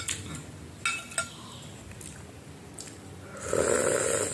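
A metal spoon clinks a few times against a glass bowl while scooping instant noodle soup. Near the end comes a louder slurp as the soup is sipped from the spoon.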